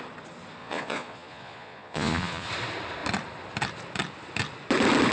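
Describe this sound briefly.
Fireworks going off.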